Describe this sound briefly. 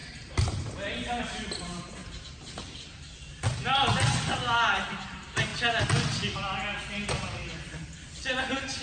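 Volleyballs being struck and bouncing on a gym floor, a string of sharp smacks and thuds that echo in a large hall, with players' voices between them.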